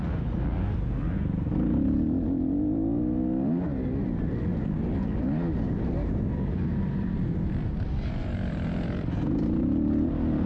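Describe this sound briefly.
Motocross bike engine being ridden hard.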